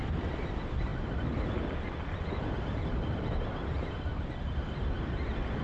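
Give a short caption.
Steady rushing noise, mostly wind buffeting the microphone, with a low rumble and no distinct events.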